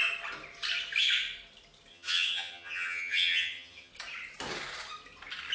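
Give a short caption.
Budgerigars chattering, a busy mix of warbling and sharp squawking calls.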